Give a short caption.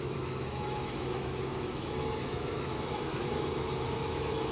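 Small electric trailer winch, powered by a Milwaukee power-tool battery, running steadily under load as it pulls a car up onto an aluminium trailer.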